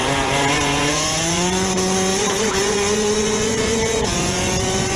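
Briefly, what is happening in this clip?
Rotax DD2 kart's 125 cc two-stroke single-cylinder engine at racing speed, heard onboard.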